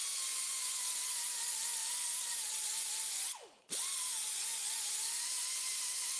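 High-RPM air tool with a wire brush, running with a steady high whine over strong hiss as it scours rust and pitting off rusted steel motorcycle parts. About halfway through it is let off, its pitch dropping as it spins down, then it starts straight back up.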